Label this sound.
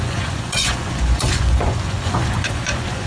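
wok stirring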